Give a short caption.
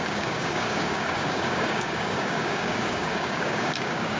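Steady rushing of flowing water, with a few light clicks as pearls knock against the mussel shell and each other while being scooped up.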